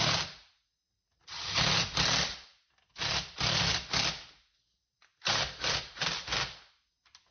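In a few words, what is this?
power driver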